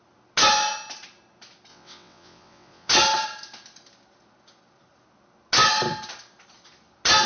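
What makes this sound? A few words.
tin can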